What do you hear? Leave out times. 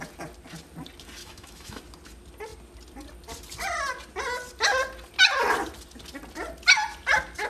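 A litter of three-week-old American bully puppies yelping and whining as they play.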